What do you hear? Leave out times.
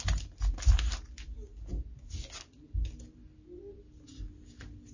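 Blind-pack wrapper of a random bromide photo print being torn open and crinkled by hand.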